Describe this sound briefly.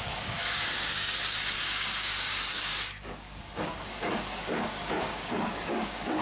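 Steam locomotive hissing steam.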